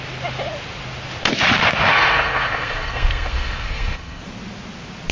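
A sharp bang about one and a half seconds in, followed by a few quick cracks and a fading rumble. Near the end, a .308 rifle shot sets off an exploding target: the loudest blast, with a long rumbling decay.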